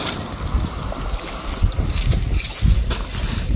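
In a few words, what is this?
rooster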